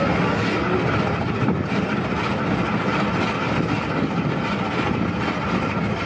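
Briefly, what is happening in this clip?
Electric block-ice shaver running steadily, its blade grinding a block of ice into snow that falls into a paper cup.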